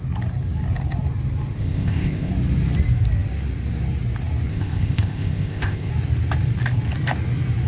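Sharp plastic clicks and snaps as rotor blades and a landing skid are fitted to a plastic toy helicopter, most of them in the second half. Under them runs a steady low rumble.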